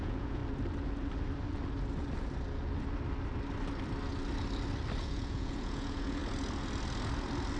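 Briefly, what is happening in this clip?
Riding noise from an electric scooter moving through city traffic: a steady rumble of wind on the microphone and road noise, with cars around.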